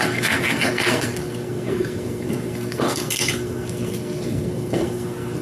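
Knife and fork cutting into a roasted, skin-on chicken drumstick on a plate: faint soft scrapes and a few light clicks of the cutlery, over a low steady hum.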